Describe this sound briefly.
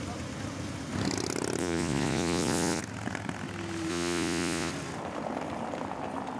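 City street traffic: a steady wash of road noise with cars driving past.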